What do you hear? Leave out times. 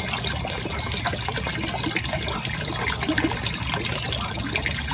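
Water trickling and splashing steadily into a small koi pond, with a steady low hum underneath.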